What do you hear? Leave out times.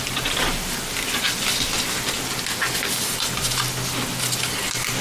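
A sheet of paper being folded and creased by hand: soft rustling with scattered light clicks and taps as fingers press the folds flat, over a steady low hum.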